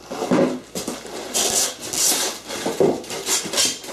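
Bubble wrap crinkling and rustling in irregular bursts, with a few light knocks, as a bubble-wrapped CNC side rail is gripped and lifted out of a cardboard shipping box.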